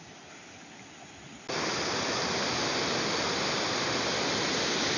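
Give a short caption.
A rain-swollen river in flood, its brown water rushing over rocks in foaming rapids: a steady, loud rush of water.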